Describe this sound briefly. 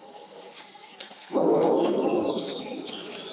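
Explosive bursts from Mount Etna's erupting crater.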